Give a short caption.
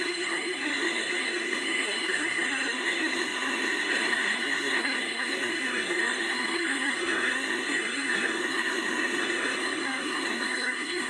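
Gas brazing torch burning with a steady hiss, its flame heating a refrigerator compressor's pipe joint for brazing.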